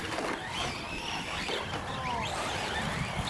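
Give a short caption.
Several small radio-controlled UTV trucks racing on loose gravel: overlapping high motor whines rising and falling in pitch with the throttle over the steady hiss and crunch of tyres on gravel.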